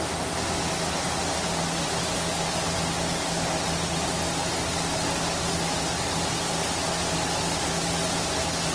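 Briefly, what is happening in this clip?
Whole fish deep-frying in a wok of hot oil: a steady, even sizzle of bubbling oil, with a steady low hum underneath.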